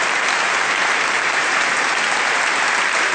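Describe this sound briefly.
A congregation applauding steadily, many hands clapping at once.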